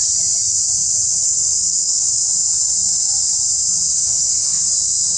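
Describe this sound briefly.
A steady, high-pitched drone of many insects calling together, unbroken and loud.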